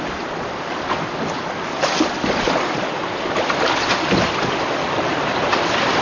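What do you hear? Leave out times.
River water rushing past a canoe, growing steadily louder as it runs into whitewater rapids. A few sharp knocks of the paddle against the canoe's hull stand out.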